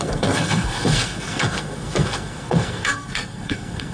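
Footsteps on a wooden staircase: a string of dull wooden knocks, about two a second.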